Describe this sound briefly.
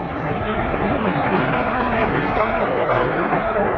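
Lockheed Martin F-22A Raptor's twin F119 turbofan jet engines passing close by.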